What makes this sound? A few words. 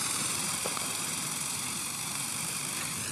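rocket motor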